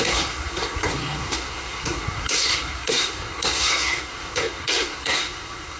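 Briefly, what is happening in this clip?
A cooking spoon stirring sliced vegetables in a nonstick frying pan, making about a dozen irregular scrapes and clacks against the pan.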